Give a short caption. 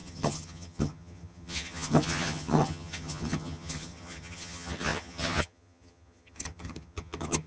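Loose metal jangling and clinking in several bursts, with sharp clicks and knocks between them.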